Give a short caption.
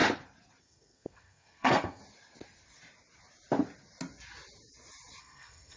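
Cedar boards being handled and knocked together or set down.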